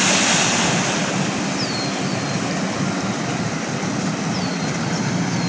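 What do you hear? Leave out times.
Cars driving slowly through about a foot and a half of tidal floodwater: a steady hiss of tyres and spray over a low engine hum.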